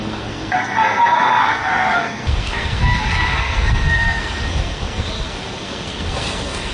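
A rooster crowing: one long crow starting about half a second in, followed by fainter calls.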